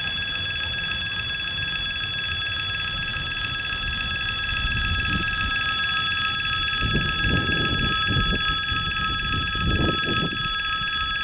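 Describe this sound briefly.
Level-crossing warning bell ringing steadily, a continuous high ringing that doesn't change.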